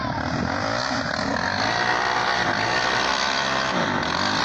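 Several vehicle engines running at once and revving, their overlapping pitches rising and falling.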